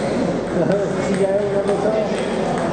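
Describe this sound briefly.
Table tennis balls clicking off bats and tables, many short high pings at irregular intervals, over voices chatting in the background.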